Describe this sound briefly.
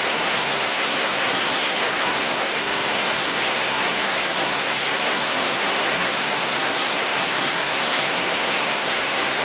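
Steady rush of a mountain stream cascading over boulders and small falls, an unbroken even roar of water.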